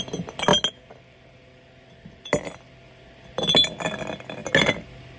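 Hard objects clinking together in about five separate bursts: a quick cluster about half a second in, then single or grouped clinks every second or two, with a short ring after each.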